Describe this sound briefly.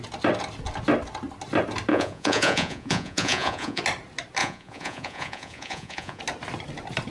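Screwdriver tightening the spring-loaded mounting screws of a CPU heatsink cooler in a desktop tower: an irregular run of sharp clicks and short metallic scrapes.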